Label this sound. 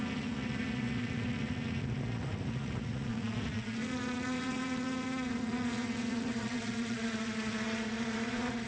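drone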